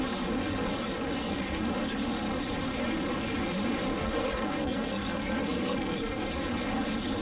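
A loud, steady drone with a fixed buzzing pitch, running without a break or a beat.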